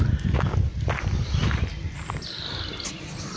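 Footsteps of a hiker walking on a dirt forest path, steady steps a little under two a second.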